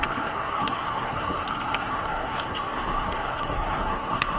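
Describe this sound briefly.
Underwater reef ambience heard through a camera housing.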